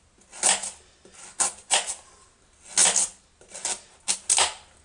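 Kitchen knife slicing a carrot into rounds on a wooden cutting board: a series of sharp cuts at an uneven pace.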